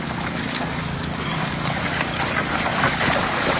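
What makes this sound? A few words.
water pump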